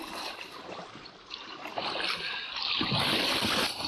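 Canoe paddle strokes splashing in shallow river water, with water trickling past the hull. From about halfway through, a louder rustling hiss joins as leafy willow branches brush along the canoe.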